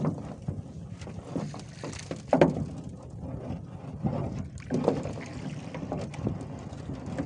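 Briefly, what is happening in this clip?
Collapsible net traps being hauled from the water into a wooden boat: irregular knocks of the frames and pole against the hull, with splashes of water, over a steady low hum.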